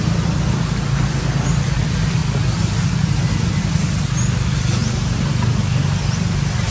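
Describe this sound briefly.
Steady low motor hum, unbroken throughout, with a few faint short high chirps over it.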